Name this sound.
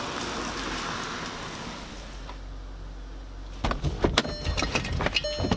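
car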